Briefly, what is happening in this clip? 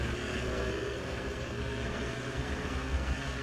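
Sport motorcycle engine idling at a stop.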